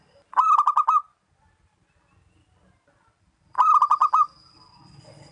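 Zebra dove (perkutut) cooing: two short bursts, each a quick run of about five clipped notes, about three seconds apart.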